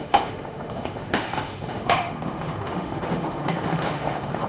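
A metal slotted ladle clinking and scraping against a steel pot several times while stirring, with the liquid bubbling at a boil underneath. The mixture is being stirred so the jaggery dissolves into the boiling water around the rice-flour dumplings.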